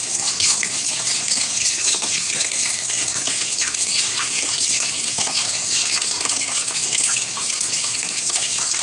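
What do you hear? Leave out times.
Kitchen tap running into a stainless steel sink and bowl, the water splashing over herbs and hands as the vegetables are rinsed.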